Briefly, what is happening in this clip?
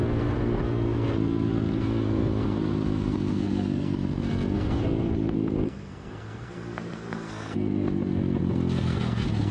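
Aprilia 150 scooter engines racing at high revs, heard from a following motorcycle, their pitch slowly sinking and rising through the bends.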